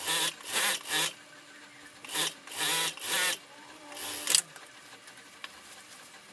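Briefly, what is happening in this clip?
Wool suiting fabric rustling and brushing under the hand as it is smoothed and shifted on the sewing-machine table, in short strokes that often come in twos and threes.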